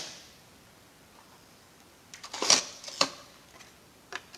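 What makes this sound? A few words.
camera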